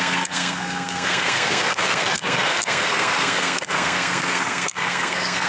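Small waves washing onto a sandy beach: a steady hiss of surf.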